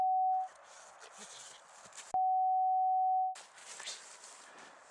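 Loud, steady test tone of a bars-and-tone signal, the beep that goes with colour bars. It sounds for under a second at the start, breaks off into a rough hiss, and comes back for about a second in the middle before cutting to the hiss again.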